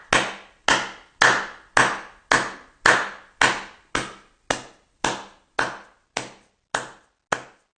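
A steady series of sharp knocks, a little under two a second, each with a short ringing tail, gradually getting fainter toward the end.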